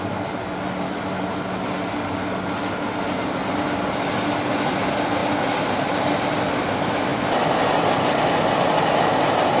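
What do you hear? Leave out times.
STLP400 feed pellet line running: the pellet mill and screw feeder give a steady mechanical hum with a low steady tone.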